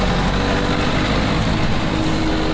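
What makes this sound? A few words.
car engine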